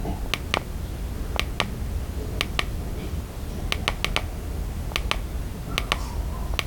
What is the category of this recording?
Sound effects > Objects / House appliances